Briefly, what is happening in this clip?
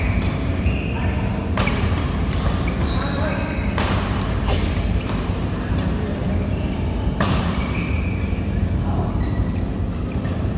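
Badminton rackets striking a shuttlecock in a doubles rally.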